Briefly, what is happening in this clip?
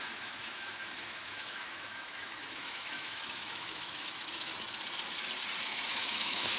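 Accucraft Bagnall 7/8ths-scale live-steam locomotive running on the garden railway track.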